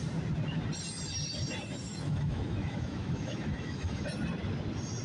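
Freight train of autorack cars rolling past: a steady rumble of steel wheels on rail, with high-pitched wheel squeals about half a second in and again around three seconds in.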